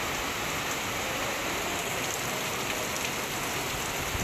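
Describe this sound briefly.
Heavy typhoon rain pouring down steadily, a continuous hiss of rain on surfaces.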